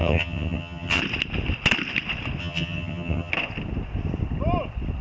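Sharp clicks and clacks from a Darne R16 sliding-breech shotgun being handled and loaded, the two loudest about a half and one and a half seconds in.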